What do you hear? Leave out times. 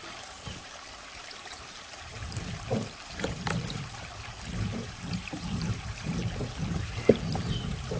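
Water beads shifting and spilling as a plastic toy net scoops and stirs through them in a plastic bin.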